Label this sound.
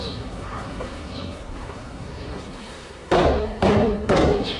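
door knock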